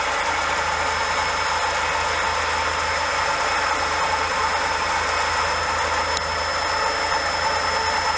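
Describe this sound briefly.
Variable-speed 24-volt motor driving a Myford lathe's high-speed headstock spindle through a belt.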